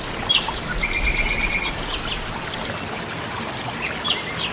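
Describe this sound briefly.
Steady rush of a waterfall with songbirds calling over it: scattered chirps, quick trills, and a short buzzy note that recurs several times.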